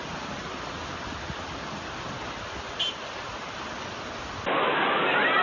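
Muddy flash-flood water rushing down a swollen river channel, a steady, even rush. About four and a half seconds in it cuts abruptly to a louder, duller recording of water with people's voices over it.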